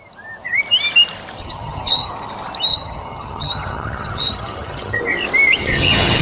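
Birds chirping and singing in short rising and falling calls over a soft hiss, fading in from silence. Near the end a rising whoosh swells up.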